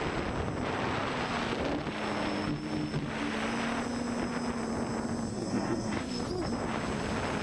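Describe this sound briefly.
FPV quadcopter's brushless motors and propellers buzzing in flight, under heavy wind rush on the onboard camera's microphone.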